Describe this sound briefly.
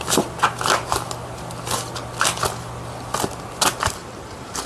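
A tarot deck being shuffled by hand: faint, irregular snaps and flicks of card edges, a dozen or so, over a faint steady low hum.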